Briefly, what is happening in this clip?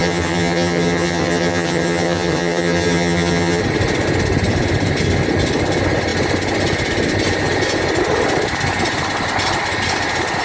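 Steady drone of running machinery with a thin high whine over a low rumble.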